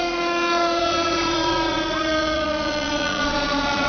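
Fire engine siren sounding one long tone that slowly winds down in pitch.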